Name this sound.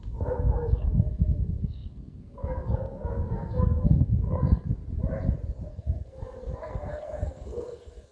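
thunder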